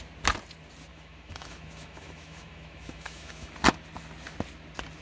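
Plastic Blu-ray cases clicking against each other as a stack of them is gathered in the hand: a sharp click about half a second in and a louder one a little before four seconds in, with a few light taps between.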